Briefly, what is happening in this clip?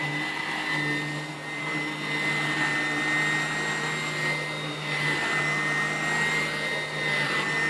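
Sanitaire upright vacuum cleaner running on carpet.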